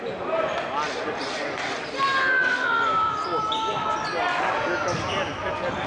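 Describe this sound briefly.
Live gym sound of a high school basketball game: a basketball dribbling on the hardwood floor amid shoes on the court and the voices of players and spectators, echoing in a large gym.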